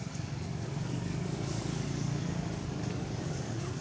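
Steady low rumble of a motor vehicle engine running nearby.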